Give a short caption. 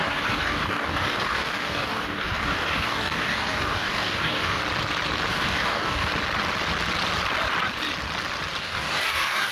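Wind rushing over the microphone of a moving vehicle.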